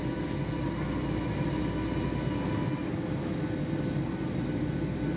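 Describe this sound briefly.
Steady roar of a Boeing 757-200 jet airliner's cabin during the climb after takeoff: engine and airflow noise heard from a seat over the wing, with a thin steady whine on top.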